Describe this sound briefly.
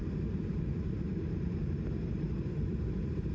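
Steady low rumble of a Boeing 737-800 heard from inside the passenger cabin as it taxis after landing, its CFM56 engines at idle.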